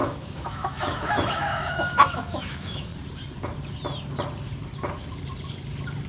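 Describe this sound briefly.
Chickens and roosters clucking and calling while they peck at grain, with many short sharp ticks of beaks pecking the ground.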